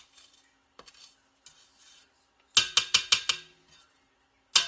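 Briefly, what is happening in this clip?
A few knocks.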